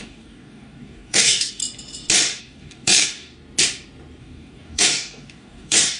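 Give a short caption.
WE G18C Gen4 gas blowback airsoft pistol firing aluminum BBs one shot at a time: about thirteen sharp pops, irregularly spaced, each with the slide cycling.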